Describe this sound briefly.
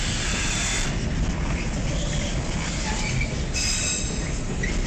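Loaded intermodal container flat wagons of a freight train rolling past close by, with a steady loud rumble of wheels on rail.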